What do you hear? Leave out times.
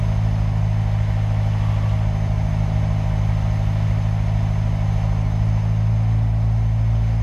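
Single-engine light aircraft's piston engine and propeller droning steadily on approach, with a rush of air past the wing-mounted microphone.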